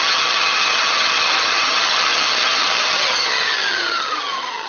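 Vax Dual Power Pro carpet washer running with its brush bar and SpinScrub brushes spinning freely while the machine is tilted back: a very noisy, steady whine. About three seconds in it is switched off and winds down, the pitch falling away.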